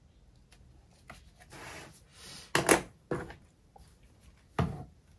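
A paper textbook page being turned, with a rustle of paper, then three dull thumps, the loudest about two and a half seconds in.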